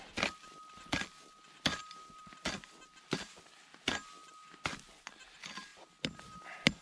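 Footsteps through tall dry grass at a steady walking pace, about three steps every two seconds, with a faint steady high tone running beneath most of them.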